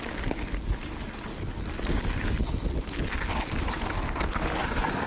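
Mountain bike riding fast down a trail, with wind buffeting the microphone and tyres rolling over the ground. Many small clicks and knocks come from the bike rattling over rough terrain.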